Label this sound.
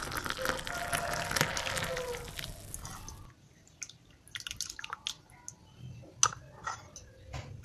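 rooster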